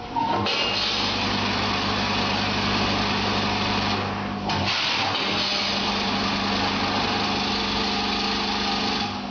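Grain weighing and packing machine running: a steady electric hum with the hiss of grain pouring down the steel funnel into a bag. It goes in two fill cycles of about four seconds each, dropping off briefly about halfway through and again near the end.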